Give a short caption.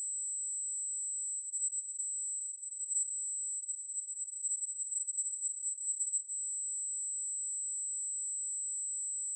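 A single steady, high-pitched 7752 Hz sine-wave test tone, held at constant level.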